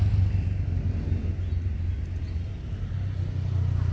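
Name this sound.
road traffic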